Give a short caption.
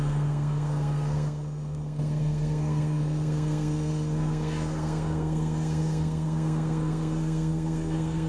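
Airbus A320neo's Pratt & Whitney geared turbofan spooling up during engine start on the apron.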